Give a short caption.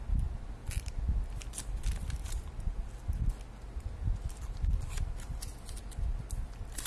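Clear plastic candy packaging being handled and torn open by hand.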